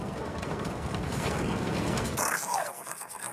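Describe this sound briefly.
Roller coaster car climbing the lift hill, its chain lift making a dense, fast rattling clatter.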